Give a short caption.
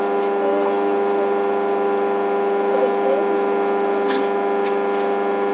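Washing machine wash motor (dinamo) switched on and humming steadily.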